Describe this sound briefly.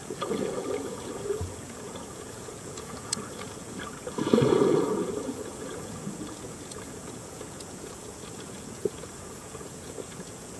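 Underwater sound of a scuba diver's exhaled bubbles from the regulator.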